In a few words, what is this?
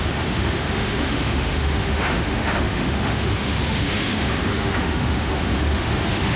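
traffic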